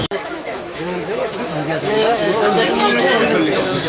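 Overlapping chatter of several men talking at once in a crowded market. Just after the start, an abrupt cut ends a low steady rumble.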